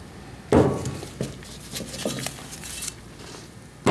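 Metal parts of a treater valve being handled during disassembly: one sharp knock with a short ring about three quarters of a second in, then a few faint clicks.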